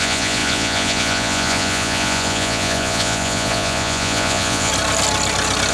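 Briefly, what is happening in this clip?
Vintage Fordson Major tractor engine running steadily as it pulls a binder through standing grain.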